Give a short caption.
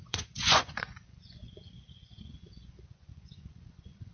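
Irregular, quiet footsteps crunching on gravelly ground.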